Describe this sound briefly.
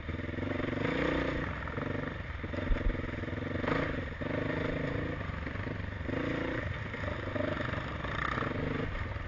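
Dirt bike engine heard from on the bike, revving up and down over and over as it rides a rough dirt trail, with clatter from the bike over the bumps.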